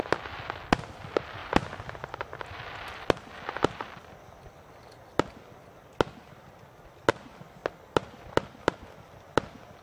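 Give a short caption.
Aerial firework shells bursting in rapid succession.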